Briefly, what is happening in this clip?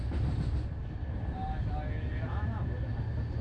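Indian express passenger train running after pulling out of a station: steady wheel-on-rail rumble and running noise.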